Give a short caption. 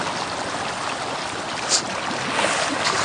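Pond water churning and splashing as a dense crowd of tilapia jostles at the surface, waiting to be fed, with a few sharper splashes standing out.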